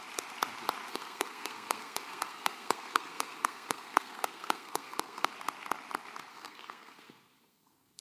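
Audience applauding in a hall, with a few close claps standing out sharply above the general clapping; it dies away near the end.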